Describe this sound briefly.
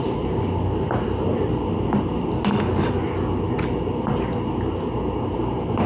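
Wooden spoon stirring a thick cream sauce in a nonstick frying pan, with a handful of sharp, irregular taps of the spoon against the pan.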